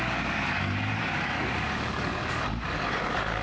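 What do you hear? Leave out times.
Hino FM six-wheel dump truck's diesel engine running under load, its speed rising and falling as the truck reverses and the tipper bed is raised to dump soil.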